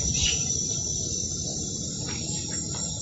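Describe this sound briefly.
Steady high-pitched chorus of insects such as crickets.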